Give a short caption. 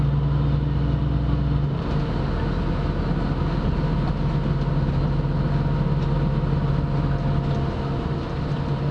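Inside a LiAZ-5292.65 city bus under way: the diesel engine running and pulling.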